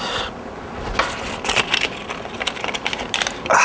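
Scattered light clicks and taps of a small object being handled in the hands at a table, with a brief noisy rush near the end.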